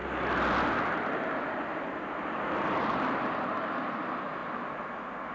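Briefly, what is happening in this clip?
Road traffic passing close by.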